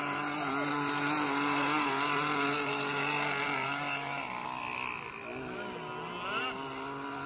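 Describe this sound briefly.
Small gasoline two-stroke engines of radio-controlled racing boats running flat out: a loud, steady high buzz with a slightly wavering pitch.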